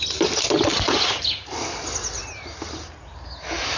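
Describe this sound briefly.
Outdoor ambience with small birds chirping.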